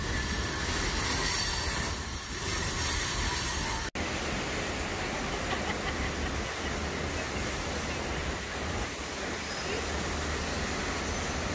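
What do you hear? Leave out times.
Passenger train running on the rails: a steady rumble of wheels and rail noise over a low hum.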